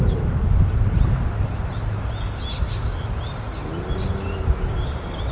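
Approaching 81 Class diesel-electric locomotives (EMD two-stroke V16 engines) hauling a grain train: a steady low engine rumble throughout. Birds chirp over it through the middle.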